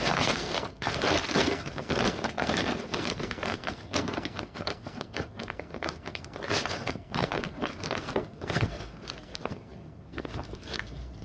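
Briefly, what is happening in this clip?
Sheet of Isover Vario vapour-control membrane being handled, folded and creased by hands.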